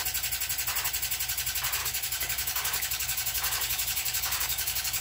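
A steady low background hum with a fast, even flutter and a faint hiss over it.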